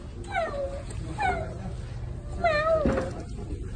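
An animal crying out three times in short wails that fall in pitch, the third longer and wavering.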